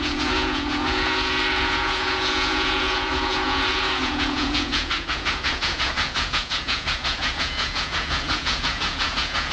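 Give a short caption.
Southern Railway No. 4501, a 2-8-0 steam locomotive, working along the line with rapid, steady exhaust beats heard close up from the cab side.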